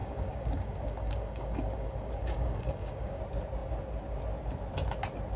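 A person chewing a mouthful of burrito with lips closed: faint, scattered mouth clicks, a few sharper ones about two and four and a half seconds in, over a low steady room hum.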